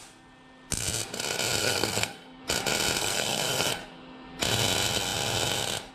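Wire-feed welder arc crackling on an exhaust header pipe in four bursts of about a second each, with short pauses between: the pipe being stitch-welded.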